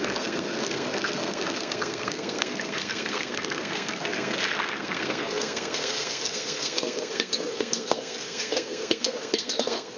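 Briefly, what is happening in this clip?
Food sizzling and frying in a wok while it is stirred with a metal ladle, with many short clinks of metal on metal.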